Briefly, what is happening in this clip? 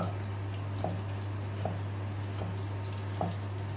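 Kitchen knife slicing tomatoes on a wooden chopping board.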